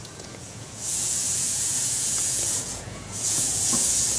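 Gravity-feed steam iron hissing out steam in two bursts, each one to two seconds long, the second starting about three seconds in.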